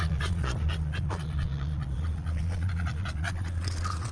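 American bully dog panting quickly, out of breath from exertion, over a steady low rumble.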